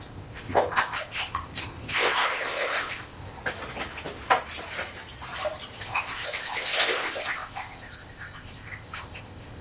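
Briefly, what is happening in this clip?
Water splashing in a basin as a man washes his face with his hands, scooping and splashing in three main bouts with drips and small splashes between them.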